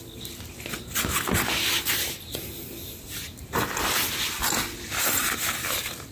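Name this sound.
rustling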